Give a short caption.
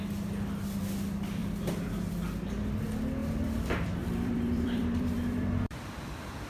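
City bus running with a steady low engine and drivetrain hum, heard from inside the cabin.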